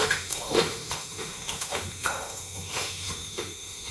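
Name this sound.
fried chicken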